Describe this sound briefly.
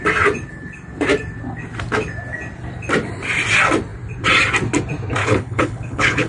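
A cow being milked by hand.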